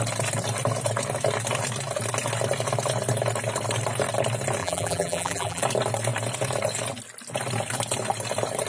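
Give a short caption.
Spring water running from a spout into a plastic bottle held under it, a steady splashing pour.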